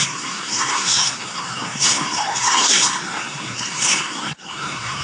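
Granulated sugar being poured into a bowl, heard as about five short hissing rushes roughly a second apart. The sound cuts out abruptly near the end, leaving a faint steady hiss.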